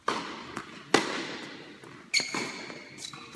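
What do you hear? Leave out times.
Tennis ball struck by rackets and bouncing on a hard indoor court during a rally.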